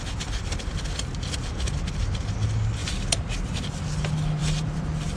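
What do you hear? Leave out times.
Scattered metal clicks and rubbing as an open-end wrench and a gloved hand loosen and unscrew a hose fitting nut on an air compressor line, over a steady low rumble. A few sharp clinks stand out.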